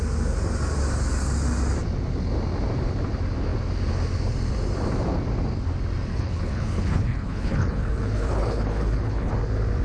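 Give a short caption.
Motorcycle on the move: a steady rush of riding wind on the microphone over the engine's drone, with the engine pitch rising and falling a few times.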